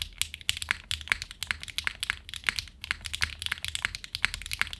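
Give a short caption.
Steady fast typing on a SingaKBD Unikorn mechanical keyboard with factory-lubed HMX Cheese linear switches on an aluminium plate under GMK keycaps: a dense run of higher-pitched clacking keystrokes.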